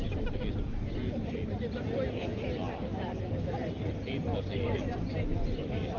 Kiikeli, Oulu, Finland - Friday evening at Kiikeli
The island 'Kiikeli' is really popular among younger folk during warm summer evenings. This time the island was full of young people spending time with their friends. Zoom H5, default X/Y module.